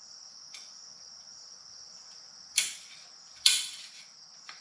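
Sharp metallic clicks from a snap ring and locking-hub parts being pushed into place in a front wheel hub: one small click about half a second in, two louder ones around the middle, and a few light ticks near the end. A steady high-pitched tone runs underneath.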